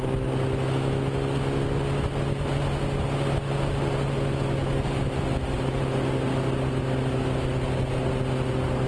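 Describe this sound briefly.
Motorcycle engine running at a steady cruise, its pitch drifting slightly up and down, under heavy, constant wind noise on the microphone.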